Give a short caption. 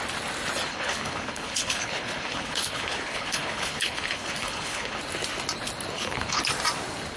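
Eating rice and chicken by hand from a steel plate: fingers mixing the food, with chewing and scattered sharp clicks over a steady background hiss.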